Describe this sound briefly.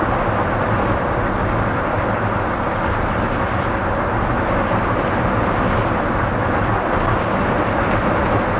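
A 1979 Ford F250 Ranger pickup cruising at a steady speed, heard from inside the cab: engine, tyre and wind noise blended into one steady rumble that stays even throughout.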